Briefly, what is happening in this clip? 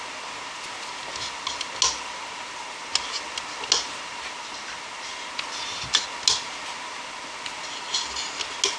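Sharp, irregular clicks and taps of a clear plastic loom and rubber loom bands as the bands are stretched onto the loom's pegs.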